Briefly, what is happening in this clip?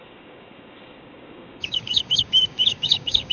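Animal calls.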